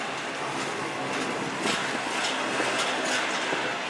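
Double-stack intermodal freight train's well cars rolling past: a steady rumble of steel wheels on rail, with a few sharp clicks from the wheels.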